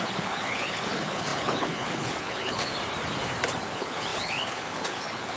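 Police SUV rolling past and coming to a stop, a steady noise of engine and tyres, with birds chirping in short rising calls about once a second. A short sharp knock comes just before a voice at the very end.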